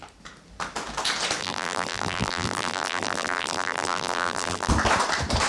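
A small audience clapping, starting about half a second in and going on to near the end.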